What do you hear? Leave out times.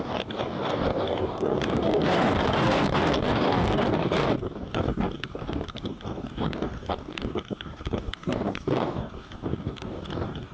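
Heavy wind buffeting the microphone on a small aluminium punt under way across open water, with crackling gusts throughout.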